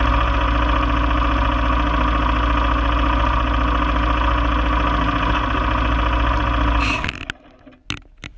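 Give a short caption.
Single-cylinder engine of a 1995 Honda Foreman 400 four-wheeler idling steadily while parked.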